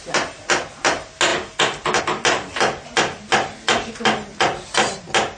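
A wooden carving mallet striking a gouge into wood, in a steady rhythm of about three sharp knocks a second.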